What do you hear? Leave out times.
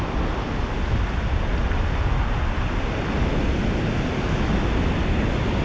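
Steady wash of ocean surf with heavy wind rumble on the microphone, a loud continuous noise without breaks.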